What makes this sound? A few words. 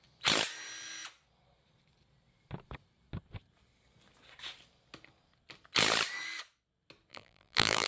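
cordless drill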